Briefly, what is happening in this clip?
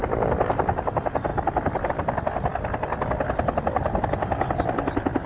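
Fuji-Bell UH-1J helicopter hovering close to the ground: the fast, even beat of its two-blade main rotor over a heavy rumble.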